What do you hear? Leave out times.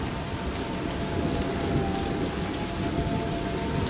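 Steady rain under a low, continuous rumble of thunder, with a few sharp ticks of drops landing close by.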